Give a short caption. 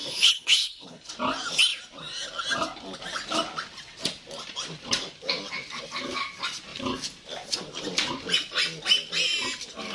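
Piglets squealing over and over in high-pitched cries as they are held upside down and injected.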